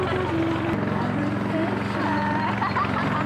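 A motor running steadily with a low, even drone, while women talk and laugh over it.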